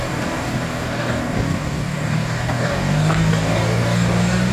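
Four-wheel-drive ute engine pulling steadily at low revs while crawling up a rutted dirt track. About three seconds in the revs rise slightly and the engine gets a little louder, and a single knock follows soon after.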